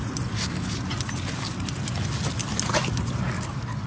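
Dogs whimpering, with scattered light clicks over a low steady rumble.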